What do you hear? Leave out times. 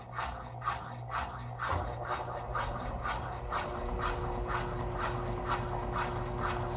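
Electrolux Turbo Economia LTE06 6 kg washing machine running, with a fast rhythmic clatter over a steady low hum.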